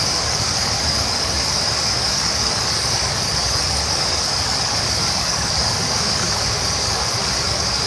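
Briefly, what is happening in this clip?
Steady rushing of a clear mountain stream.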